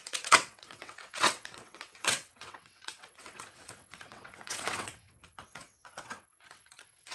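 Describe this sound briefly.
Plastic toy packaging crinkling and crackling in irregular bursts and clicks as a plastic pouch is opened and a clear plastic capsule is handled.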